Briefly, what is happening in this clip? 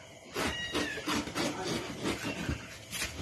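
Packing tape on a large cardboard box being cut and torn open by hand.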